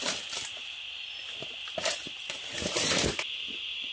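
A few brief rustling, tearing sounds, the longest and loudest about two and a half seconds in, over a steady high-pitched insect drone.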